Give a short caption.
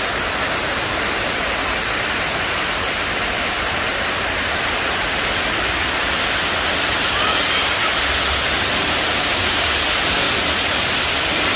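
Water pouring and spraying from a water-playground play structure and splashing into a shallow pool, a steady, loud, even hiss.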